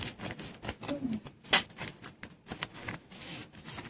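Trading cards being handled against an opened foil pack wrapper: a run of light clicks, taps and rustles, with one sharper click a little before the halfway point.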